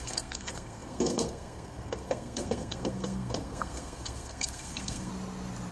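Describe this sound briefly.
Small metal objects being handled.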